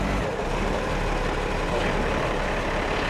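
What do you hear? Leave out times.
Iveco Acco side-loader rubbish truck's diesel engine running.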